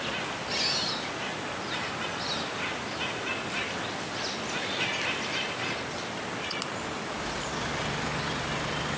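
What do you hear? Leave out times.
Outdoor ambience of many birds chirping over a steady background hiss, with two sharp clicks.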